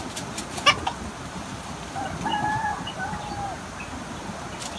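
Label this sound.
rooster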